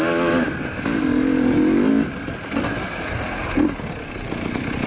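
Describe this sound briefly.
Dirt bike engine revving up and down over and over as the bike is ridden along a trail, its pitch rising and falling with the throttle.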